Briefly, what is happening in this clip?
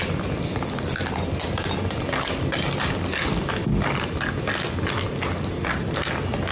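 Spatula stirring a pot of chicken stock with macaroni, chicken and hotdog, with many small clicks and scrapes against the metal pot over a steady bubbling.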